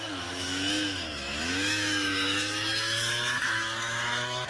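2009 MotoGP racing motorcycle, an 800cc four-stroke, running at high revs. Its pitch dips about a second in as it slows, then climbs steadily as it accelerates, with brief breaks near the end as it shifts up through the gears.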